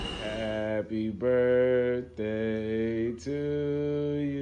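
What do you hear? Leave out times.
Subway train running past a station platform, a steady rumble of wheels on rails with a faint high squeal.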